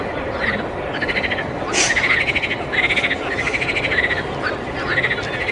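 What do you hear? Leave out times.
Frog chorus: many short trilled calls, overlapping and following one another over a steady background din of more calling.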